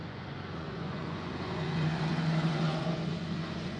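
Large Bhogi bonfire burning with a steady roar, a low hum underneath that swells about two seconds in.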